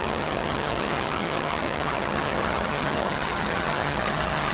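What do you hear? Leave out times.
River water rushing steadily over rock riffles and a small ledge cascade, with a few brief low bumps of wind on the microphone.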